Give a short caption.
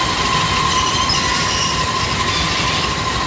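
Grain-loading conveyor running continuously with a constant high whine.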